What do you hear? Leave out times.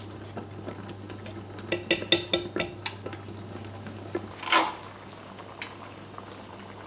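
A plastic spatula scrapes and taps against a nonstick frying pan as ground beef and onion fry.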